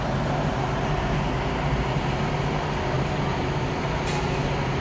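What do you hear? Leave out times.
Double-decker coach idling at a bus bay: a steady engine drone with a constant hum, and a few brief sharp high sounds along the way.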